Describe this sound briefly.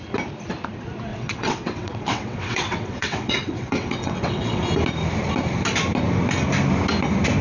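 Butcher's cleaver chopping beef on a wooden tree-trunk chopping block.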